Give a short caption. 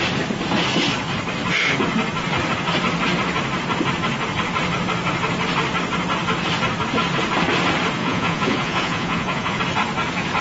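Pitbull puppy panting steadily while it plays.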